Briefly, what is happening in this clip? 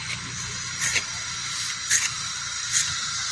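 Irregular sharp clicks and taps, about a dozen, scattered over a steady high hiss.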